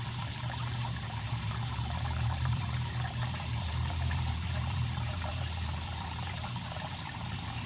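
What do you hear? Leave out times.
Water trickling steadily in a small backyard pond, with a low steady hum underneath.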